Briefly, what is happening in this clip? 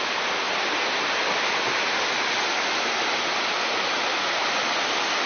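A waterfall and the rocky stream below it, rushing steadily.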